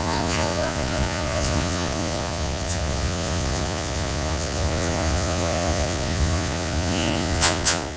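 Magnetic destoner grain-cleaning machine running with a steady low hum from its motor and belt drive, under indistinct voices. Two sharp knocks come near the end.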